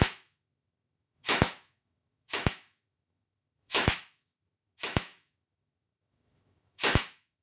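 Airsoft rifle firing six single shots at uneven intervals, each one short and sharp, with about one to two seconds between most of them.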